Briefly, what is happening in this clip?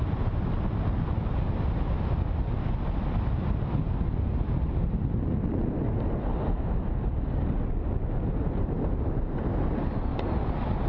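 Wind rushing over the camera microphone of a tandem paraglider in flight: a loud, steady rumble and hiss with no other sound standing out.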